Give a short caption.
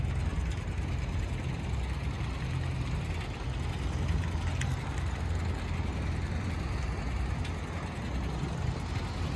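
Bicycle riding along a paved path: a steady low rolling rumble from the ride.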